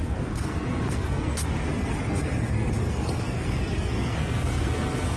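City street traffic: a steady low rumble of passing vehicles, with a few faint clicks now and then.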